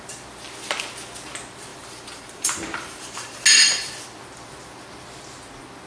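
Kitchen utensils and dishes clattering: a few light knocks and clinks, then a louder clink about three and a half seconds in that rings briefly.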